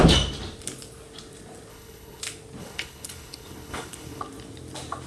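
Plastic packaging rustling and crinkling as it is handled, with one loud crinkle or knock just after the start and then scattered small clicks and rustles. A faint steady hum sits under it.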